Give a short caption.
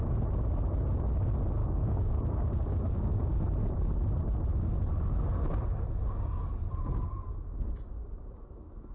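Vehicle road and engine noise picked up by dash cameras.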